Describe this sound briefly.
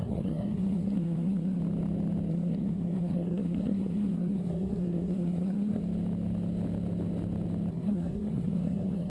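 Motorcycle engine running hard at high, fairly steady revs.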